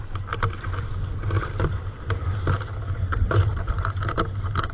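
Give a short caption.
Stand-up paddleboard on open water: paddle blades dipping and pulling through the water and small waves splashing against the board, over a steady low rumble of wind on the microphone.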